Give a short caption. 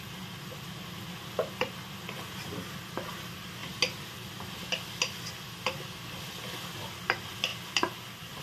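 Shredded chicken, onion and garlic sizzling in oil in a nonstick pot.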